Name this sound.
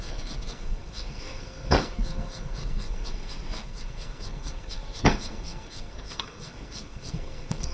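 pencil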